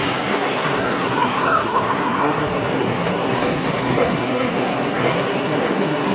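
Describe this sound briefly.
Steady rushing noise of a raft ride's conveyor lift hill as the round raft is carried up.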